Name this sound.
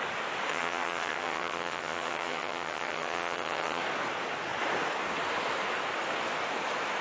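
ocean waves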